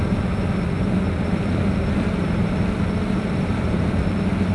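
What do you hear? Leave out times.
A camera drone's electric motors and propellers, heard from its onboard camera: a steady whirring hum, with wind rushing over the microphone.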